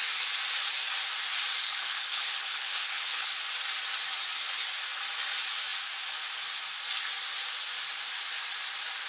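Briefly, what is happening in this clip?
Thin-sliced marinated beef and sliced onion sizzling steadily in a hot nonstick frying pan as they are stir-fried with chopsticks.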